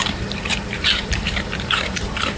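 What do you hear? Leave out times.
A Jack Russell terrier crunching and chewing food from a bowl of dry kibble and celery pieces: faint, irregular crisp crunches with a few sharper snaps.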